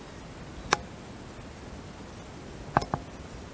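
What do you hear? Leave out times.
Four sharp knocks.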